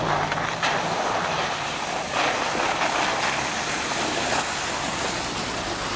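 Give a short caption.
Hummer 4x4 driving through mud and snow, its engine running with a steady low hum under the noise of the tyres churning and spraying.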